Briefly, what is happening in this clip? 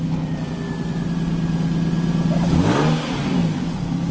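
Toyota Crown's 1JZ 2.5-litre inline-six heard at the exhaust, idling steadily.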